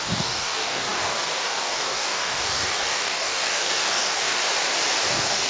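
Steady hiss of sea waves washing on a beach, with a few faint low thumps.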